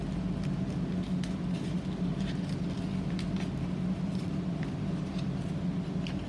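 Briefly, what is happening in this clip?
A sheet of origami paper being folded and creased by hand, giving faint, irregular crinkles and ticks, over a steady low hum.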